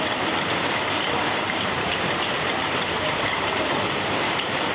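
Heavy rain falling on corrugated roofing and streaming off the roof edge: a loud, steady, unbroken hiss of water.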